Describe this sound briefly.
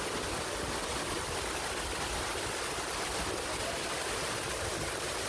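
Steady sound of flowing stream water.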